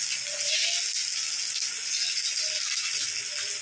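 Dried fish and vegetables cooking in masala in a wok over a gas flame, sizzling faintly and steadily.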